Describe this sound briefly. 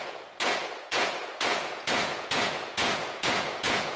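Ruger PC Charger 9mm semi-automatic pistol firing in quick strings.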